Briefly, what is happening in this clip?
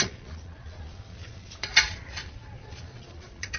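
Sharp clicks and light scratches as a combination square is set down and a rusty steel box-section tube is marked out.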